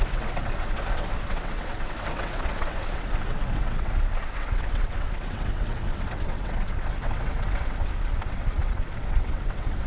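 Vehicle rolling along a dirt and gravel road: steady tyre crunch with many small crackles over a continuous low rumble.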